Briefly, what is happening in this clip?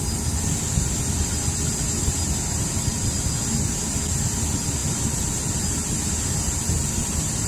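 Gas-fired smelting furnace burner running steadily with a low rumble.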